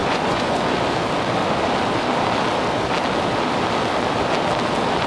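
Steady rushing outdoor background noise with no distinct events, unchanged throughout.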